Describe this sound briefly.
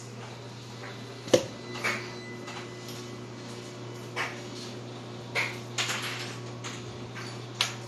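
Hands patting and pressing raw ground meat into a patty: short wet slaps and squelches at irregular intervals.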